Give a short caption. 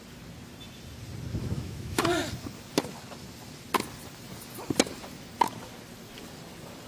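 Tennis ball struck by rackets.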